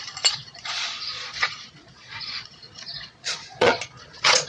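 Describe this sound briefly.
Steel shovel scooping and scraping sand and cement mix on a concrete slab and tipping it into metal hollow-block moulds, with a string of short scrapes and knocks.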